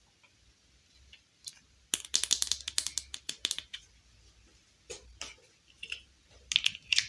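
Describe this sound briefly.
Small hard-plastic toy dollhouse furniture pieces being handled and snapped together: bursts of clicks and clatter with short pauses between them.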